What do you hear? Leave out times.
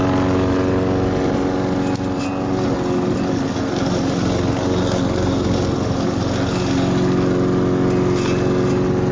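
Brute walk-behind rotary lawn mower's small four-stroke engine running steadily while cutting tall grass.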